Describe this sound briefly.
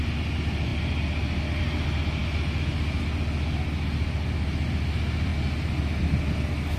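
Steady low mechanical rumble with an even hiss, from the moored offshore tug supply vessel's machinery running at the berth.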